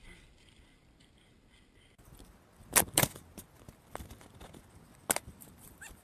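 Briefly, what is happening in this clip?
Footsteps crunching through dry leaves and brush, with sharp knocks and rubbing of a handheld camera, on a steep climb.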